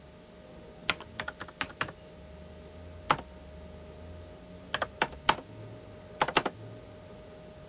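Keys being pressed on a computer keyboard in short, irregular runs of clicks with pauses between them, over a faint steady tone.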